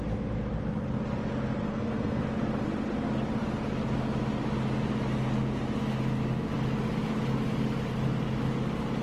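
Motorboat's outboard engine running steadily under way, a constant hum over the rush of water and wind.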